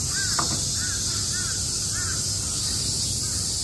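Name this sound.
crow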